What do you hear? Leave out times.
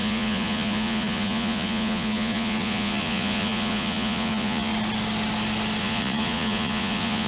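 Carpet-cleaning truckmount running steadily: its 23.5 horsepower Kohler engine driving the vacuum blower and Cat pump. It makes a loud, even drone with a strong steady hum.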